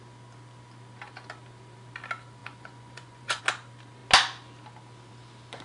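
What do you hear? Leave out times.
Irregular plastic clicks and taps from hands handling a small RC transmitter and its parts.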